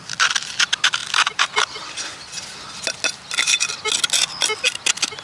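A steel digging blade scraping and clicking against a rusty, ring-shaped metal find that looks like a bearing, prying packed dirt out of its centre hole. The quick strokes come in two runs, with a pause in the middle.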